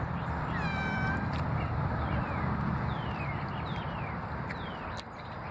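An animal's drawn-out mewing call about half a second in, followed by several short, high, falling chirps, over a steady background hiss and low hum.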